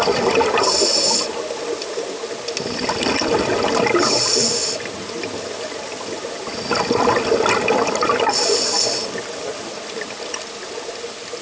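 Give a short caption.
Open-circuit scuba breathing underwater.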